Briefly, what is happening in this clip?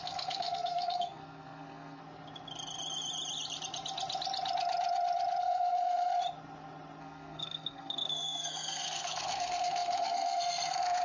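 A carbide insert on a mini lathe squeals as it cuts hardened tool steel, over the steady hum of the lathe.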